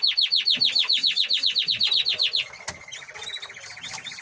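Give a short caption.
Nestling canaries begging with short rising cheeps while being hand-fed.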